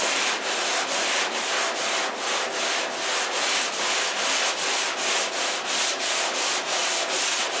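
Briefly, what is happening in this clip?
Hand sanding of the primed sheet-metal bedside of a 1963 Chevy pickup.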